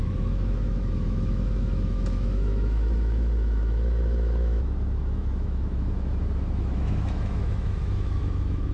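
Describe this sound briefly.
Motorcycle engines running as a group of riders pulls away and rides off. The camera bike's engine revs up through the gears several times with rising pitch.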